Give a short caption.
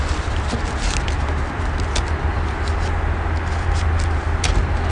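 Thin titanium stove pipe being flexed and wiggled by gloved hands, giving scattered light metallic ticks at irregular intervals over a steady low rumble.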